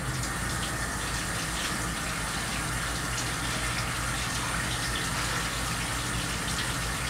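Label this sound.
water tap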